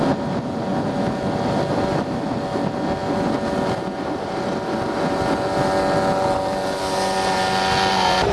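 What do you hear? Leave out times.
Yamaha 15 hp twin-cylinder tiller outboard running steadily under way, with wind and water rush.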